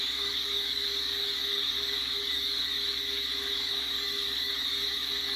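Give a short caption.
A dense chorus of frogs at a tropical explosive-breeding gathering.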